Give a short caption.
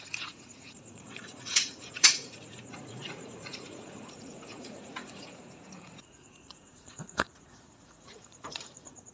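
Manual nail gun firing nails through a perforated metal strip into concrete.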